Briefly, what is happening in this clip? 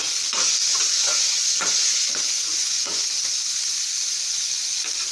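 Mixed vegetables sizzling in oil in a stainless steel kadai while a spoon stirs them, scraping against the pan.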